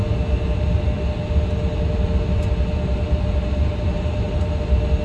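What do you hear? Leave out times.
Steady cabin noise inside an Embraer E175 regional jet with its two GE CF34-8E turbofans running: a loud, even low rumble with a steady hum over it.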